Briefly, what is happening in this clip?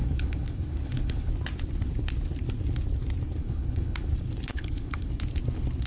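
Fire crackling in a clay stove under an iron griddle: irregular sharp crackles and pops over a low steady rumble.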